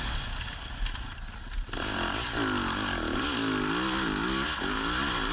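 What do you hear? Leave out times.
Yamaha 450 four-stroke motocross bike engine revving up and down over and over as it is ridden hard.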